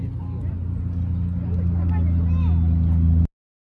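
Low, steady motor-vehicle engine hum that grows louder over a couple of seconds, under faint voices; the sound cuts off abruptly about three and a half seconds in.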